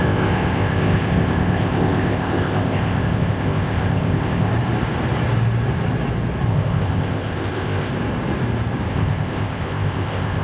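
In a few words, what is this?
diesel train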